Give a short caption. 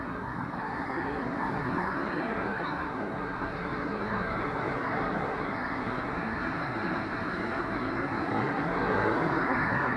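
Ocean surf breaking and washing up a sandy beach.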